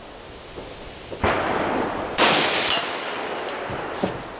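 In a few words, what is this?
gunshot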